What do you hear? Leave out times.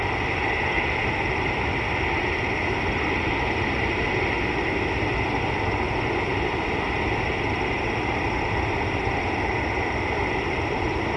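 Steady outdoor ambient hiss with no distinct event, strongest in a high band that swells slightly a few times.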